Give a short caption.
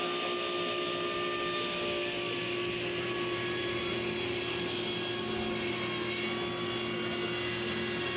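Table saw running steadily with its blade spinning, ripping 8/4 poplar into frame parts. The hiss of the cut swells as each board is fed through the blade and eases between cuts.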